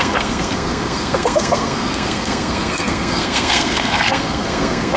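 Backyard chickens clucking, a few short clucks scattered over steady outdoor background noise.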